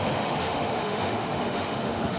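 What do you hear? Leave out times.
London Underground Central Line 1992 Stock train heard from inside the carriage as it runs between stations.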